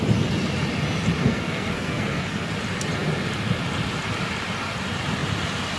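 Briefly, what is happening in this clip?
Steady rain falling through a thunderstorm.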